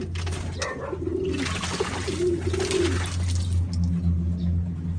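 Racing pigeons cooing repeatedly as they bathe in a basin of water, with a burst of splashing and wing-flapping about one and a half seconds in. A steady low hum runs underneath.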